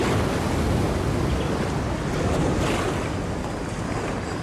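Steady rush of a waterfall and stream pouring into a granite rock pool, with some wind on the microphone.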